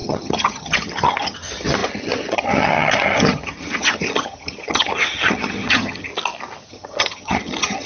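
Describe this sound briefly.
Close-miked chewing and biting of steamed momos and pani puri: wet mouth smacks and crunching, with many sharp clicks throughout.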